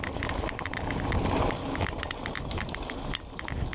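Mountain bike rolling over a dirt trail: a steady low rumble from the tyres, with many irregular clicks and rattles from the bike jolting over rough ground.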